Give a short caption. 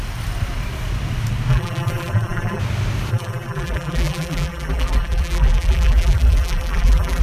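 Wind rumbling and buffeting on the microphone over road traffic on a wet street.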